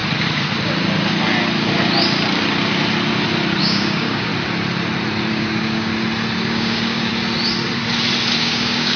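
A low engine hum runs steadily in the background. A short, high, rising chirp comes every couple of seconds.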